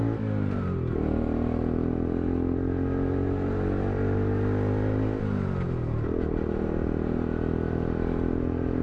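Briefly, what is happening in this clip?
Small moped engine through a loud aftermarket exhaust, pulling through the gears.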